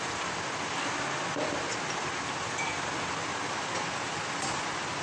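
Metal spoon stirring rice flour and hot water in a bowl, giving a few light clinks, then a louder ringing metallic clink near the end, over a steady background hiss.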